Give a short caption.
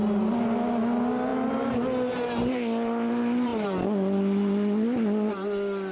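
Lancia 037 rally car's supercharged four-cylinder engine at high revs under full throttle, the pitch held mostly steady.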